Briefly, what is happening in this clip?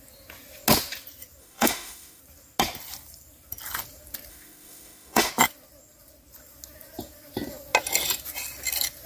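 Cleaver chopping skinned water snakes into pieces on a wooden stump chopping block.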